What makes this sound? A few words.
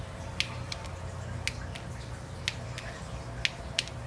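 clicking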